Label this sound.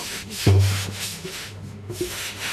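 scraping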